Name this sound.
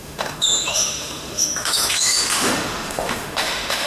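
table tennis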